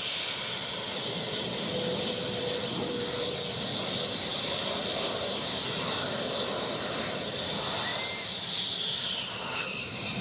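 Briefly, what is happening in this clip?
USAF Thunderbirds F-16 jet engines running as the jets taxi, a steady loud rush with a high whine that falls in pitch a few times.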